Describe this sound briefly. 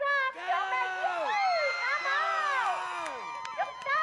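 Spectators yelling and cheering a horse and rider on during a barrel-race run, several high voices shouting and whooping over one another, with one lower voice calling out again and again.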